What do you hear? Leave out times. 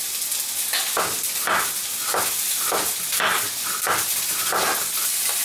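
Sliced onions and green peppers sizzling as they stir-fry in a frying pan, with a wooden spatula knocking and scraping against the pan again and again.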